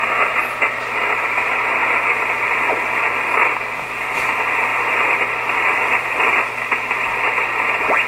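Empty-channel receiver static from an unused ham-radio net frequency, played through a homebrew squawk box: a 900 MHz wireless-headphone receiver driving an LM380 amplifier and an old boombox speaker. It is a steady hiss with a few faint crackles and a low hum underneath, with no station transmitting.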